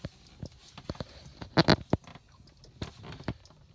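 Irregular clicks and knocks of things being handled, with a louder close pair of knocks about two seconds in.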